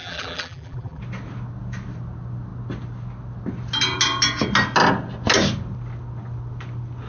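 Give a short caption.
Metal clinks and knocks as a starter motor is worked up into place against the engine and steering rack and seated by hand.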